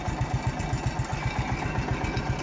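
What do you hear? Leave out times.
Garden tractor engine running with a fast, even low pulse.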